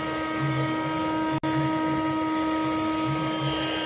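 Makita DTM52 cordless oscillating multi-tool running with no load at speed setting 6: a steady, high, even whine with its blade buzzing free. The sound breaks off for a split second near the middle.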